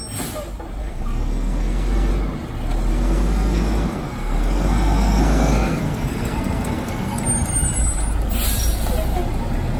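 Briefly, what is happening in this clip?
Mack garbage truck's diesel engine running steadily, with several sharp air-brake hisses as the truck stops and moves along the curb.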